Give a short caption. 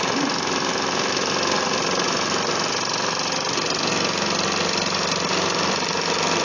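Mamod model steam engine running, its flywheel spinning fast: a steady, rapid chuffing hiss of exhausting steam with light mechanical clatter from the oscillating cylinder.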